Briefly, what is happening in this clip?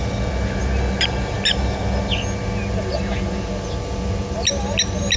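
Blacksmith lapwing calling.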